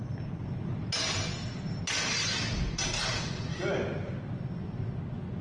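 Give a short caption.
Training longswords clashing blade on blade in a sparring exchange.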